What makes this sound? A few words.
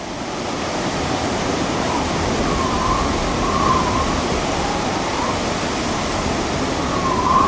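river water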